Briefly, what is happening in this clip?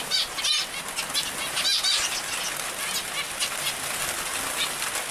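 A flock of zebra finches calling: a busy stream of short, high calls.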